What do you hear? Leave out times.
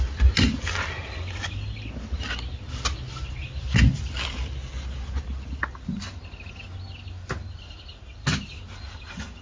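A long-handled digging tool with a metal blade strikes hard soil, digging a hole.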